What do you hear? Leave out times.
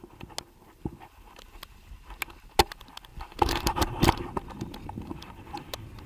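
Steady wind rushing over the camera microphone during a tandem paraglider takeoff.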